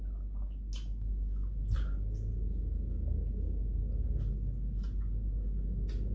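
A person chewing and smacking food close to the microphone, with scattered wet mouth clicks, over a low steady hum.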